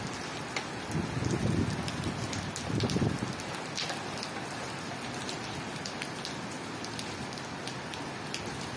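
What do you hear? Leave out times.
Steady rain falling on a flat tiled rooftop: an even hiss with scattered sharp ticks of nearby drops.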